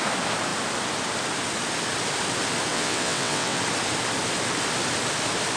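Waterfall rushing steadily: a narrow chute of river water plunging into a deep plunge pool.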